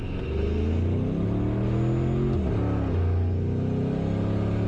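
Turbocharged Ford 5.4-litre V8 at full throttle in a 0-60 launch, heard from inside the cab, with a lot of rear tire spin in two-wheel drive. The revs climb, drop as the automatic transmission upshifts about two and a half seconds in, climb again, and fall away near the end.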